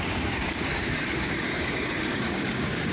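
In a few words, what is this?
wind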